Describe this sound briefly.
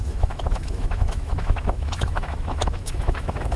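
Close-miked eating of Korean instant noodles: chewing and slurping, with many wet mouth clicks and smacks coming irregularly.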